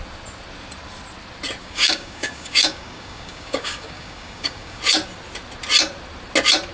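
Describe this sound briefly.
Handling noise from hands working in an engine bay: about a dozen short rubs, scrapes and clicks, scattered irregularly and separated by quiet stretches.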